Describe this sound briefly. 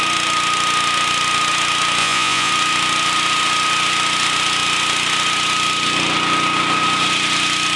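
Small gasoline engine on portable firefighting equipment running steadily.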